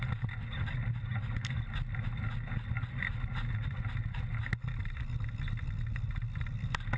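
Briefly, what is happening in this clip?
Steady, loud low rumble of wind on a camera microphone during a mountain-bike descent, broken by frequent small knocks and rattles from the bike on rough ground.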